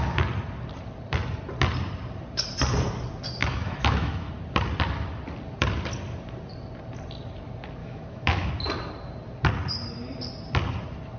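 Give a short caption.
Basketball dribbled on a hardwood gym floor: irregular bounces echoing in the large hall, with short high sneaker squeaks in between.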